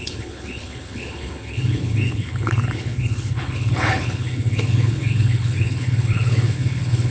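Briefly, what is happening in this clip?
Sow nursing her litter of newborn piglets.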